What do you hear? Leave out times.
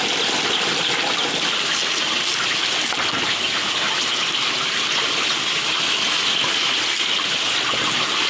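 Steady rush of flowing water, with a few sharp knocks of a knife on a wooden cutting board as pineapple is sliced.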